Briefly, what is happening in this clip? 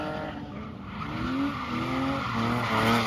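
Drift car engine revving hard, its pitch rising and falling again and again as the throttle is worked through the slides, with tyre squeal during the drifts.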